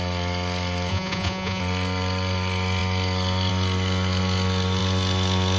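Small engine of a motorized disinfectant sprayer running steadily at a constant speed, growing slightly louder.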